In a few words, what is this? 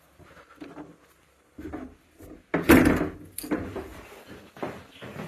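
knocks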